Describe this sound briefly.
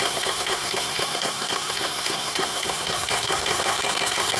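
Electric-powered 1/10th-scale Markie model engine running, its belt-driven mechanism making a fast, even mechanical clatter.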